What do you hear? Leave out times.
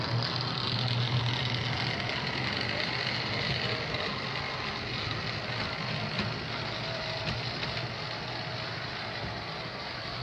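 Life-Like HO-scale 0-4-0 saddle-tank switcher's small DC motor and gear train whirring with a fast rattle as it pulls away with its train at 20% throttle.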